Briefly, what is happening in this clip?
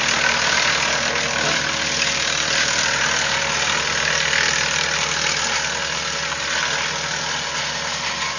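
Woodland Mills TF68 PRO PTO-driven wood chipper running off a compact tractor, with a steady engine and flywheel hum.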